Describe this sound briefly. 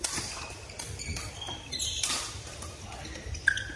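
Badminton rackets striking a shuttlecock during rallies.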